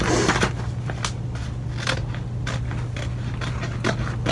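Scissors cutting paper: scattered quiet snips and a brief paper rustle about the first half-second, over a faint steady low hum.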